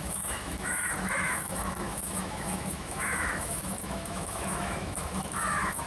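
Crows cawing: four harsh caws, two close together about half a second in, one midway and one near the end. Soft clicky squishing of rice being mixed by hand runs underneath.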